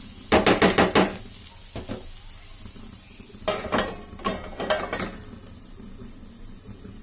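A spatula clatters against a nonstick frying pan with a quick run of about five sharp clinks about half a second in. A stainless steel plate holding water is set on the pan as a lid, giving more clinks about three and a half to five and a half seconds in. A faint sizzle of frying bitter gourd runs underneath.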